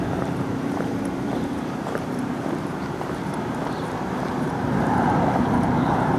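Outdoor street background: a steady low hum and even noise with a few faint ticks, likely footsteps on asphalt, growing somewhat louder about four and a half seconds in.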